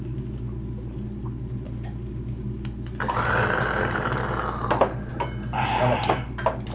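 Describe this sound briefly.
Steady low hum of the overhead extractor hood above a charcoal yakiniku grill, with two short rushes of hiss-like noise.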